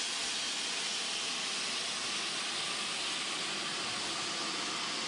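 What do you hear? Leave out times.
Steam hissing steadily and loudly from GWR Saint 4-6-0 No. 2999 'Lady of Legend' as it stands in steam.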